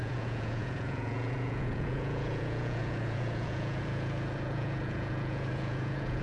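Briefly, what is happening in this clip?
A motor vehicle's engine running steadily, a constant low drone with no change in pitch.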